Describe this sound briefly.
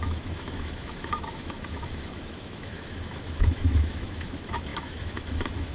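Off-road dirt bike engine running at low revs on a rocky climb.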